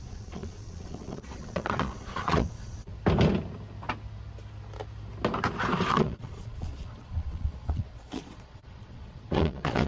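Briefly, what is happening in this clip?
Hard plastic panels of a compost bin knocking and clicking as they are pressed together and bolted, in irregular sharp knocks.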